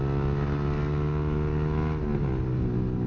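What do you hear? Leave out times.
Yamaha R15 sport bike's single-cylinder engine running under way.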